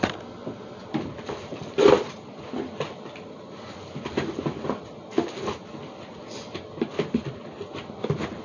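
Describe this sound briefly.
Makeup packaging and the box being handled: scattered light clicks, taps and rustles.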